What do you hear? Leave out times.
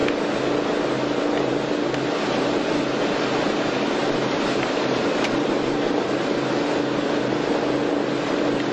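Boat's engine running steadily under way, a constant hum with an evenly pulsing low note, over a loud, even rush of wind and water.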